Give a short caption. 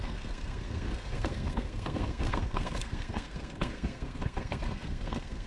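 Mountain bike ridden over dirt singletrack: wind rumbling on the camera microphone, with tyre noise and scattered clicks and rattles from the bike over bumps.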